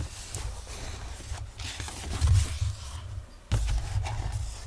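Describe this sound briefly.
Low rumbling thuds and small clicks from a handheld phone being carried along, with footsteps on a stone floor.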